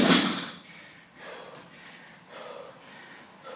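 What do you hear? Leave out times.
A loaded 80 kg barbell with bumper plates is dropped onto a rubber lifting mat.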